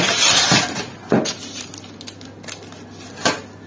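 Kitchen handling noises: about a second of crackling rustle, then two sharp clinks of dishes or utensils with a few lighter ticks between.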